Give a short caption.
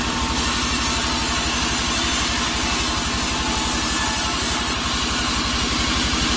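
Vertical band sawmill running steadily as albasia (sengon) boards are sawn: a continuous machine drone with a constant hum and hiss.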